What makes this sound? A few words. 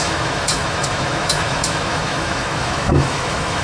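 spatula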